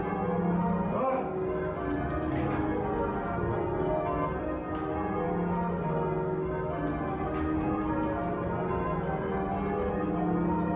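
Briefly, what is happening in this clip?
Tower bells being rung in changes.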